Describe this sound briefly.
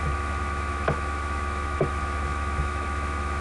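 Steady electrical hum on the recording.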